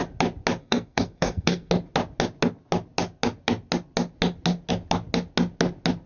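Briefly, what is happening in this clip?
A few knocks.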